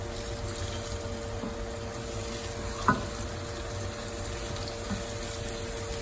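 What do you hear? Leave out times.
Flour-dredged chuck roast sizzling as it sears in a very hot cast-iron skillet.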